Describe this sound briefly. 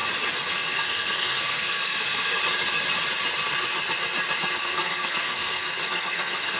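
Electric diamond core drilling machine running, its water-cooled core bit grinding through reinforced concrete, with a steady whine.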